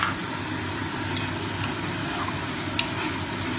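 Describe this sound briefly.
Raw-mango chutney cooking in a steel pot, stirred with a metal spoon: a steady sizzling, cooking noise with scrapes and occasional sharp clinks of the spoon against the pot.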